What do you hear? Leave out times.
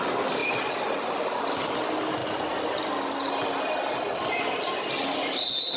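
Crowd noise from spectators around a 3x3 basketball court in a large hall, with basketballs bouncing and short squeaks of sneakers on the court.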